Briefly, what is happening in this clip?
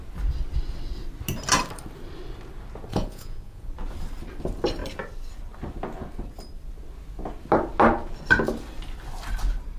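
Forks and knives clinking and scraping on ceramic plates during a meal.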